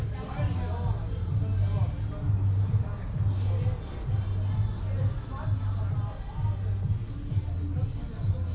sonntags morgens um 10:00 Uhr - akustische hochstimmung in der von zwei gastronomien bestimmten engen kleinen gasse.
soundmap nrw: social ambiences, art places and topographic field recordings
altstadt, hühnergasse